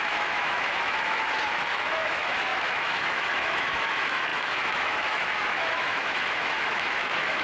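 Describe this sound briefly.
Large concert audience applauding steadily, a dense wash of many hands clapping.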